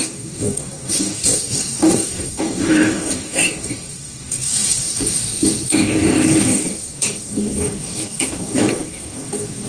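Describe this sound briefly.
Metal spatula scraping and clinking on a hot iron tawa as a lacy rice-batter pancake is folded over, with a light sizzle underneath. A few sharp clinks stand out.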